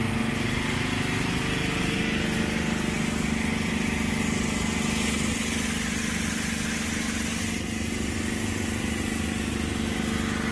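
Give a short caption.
Gas-engine pressure washer running steadily, with the hiss of water spray over the engine note.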